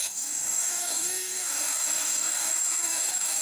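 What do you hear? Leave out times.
DYS 250 quadcopter's brushless motors spinning up and down, a whine that rises and falls in pitch with a steady high-pitched tone over it, as the quad fails to lift off; the owner suspects motor no. 2, front right.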